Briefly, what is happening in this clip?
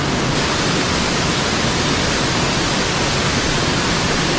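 Steady rushing of flowing river water, an even, unbroken noise.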